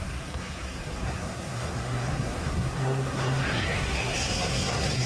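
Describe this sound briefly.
Semi truck's diesel engine idling, a steady low hum.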